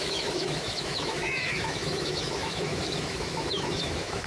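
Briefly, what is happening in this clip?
Small birds chirping and calling repeatedly, over the soft swishing of milk streams squirting into a steel pail as a cow is hand-milked.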